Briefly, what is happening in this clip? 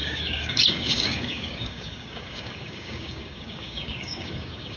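A domestic hen clucking a few short times, with faint chirping of small birds and a few sharp light clicks.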